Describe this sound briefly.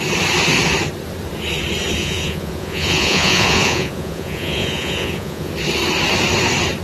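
A sleeping cat snoring softly.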